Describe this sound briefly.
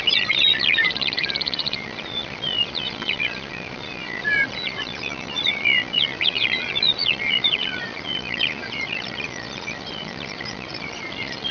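Meadowlarks singing on the open grassland.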